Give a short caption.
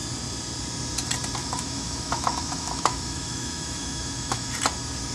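Electric motor with newly fitted bearings running, a steady hum and whine.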